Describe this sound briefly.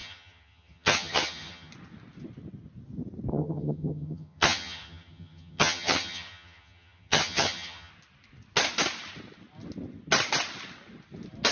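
Rifle gunfire.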